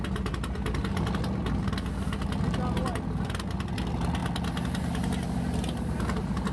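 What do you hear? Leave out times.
Two drag cars idling loudly side by side at the starting line.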